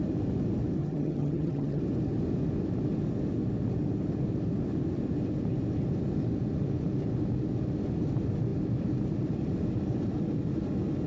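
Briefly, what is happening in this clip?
Steady cabin noise inside a Boeing 737-300 rolling along the runway after landing: its CFM56 turbofan engines and the wheels on the runway blend into one even, low rumble.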